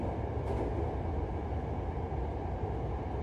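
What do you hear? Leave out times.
Hankyu 1300 series electric train running steadily: a continuous rumble of wheels on rail, with the faint steady whine of its Toyo IGBT traction inverter and motors.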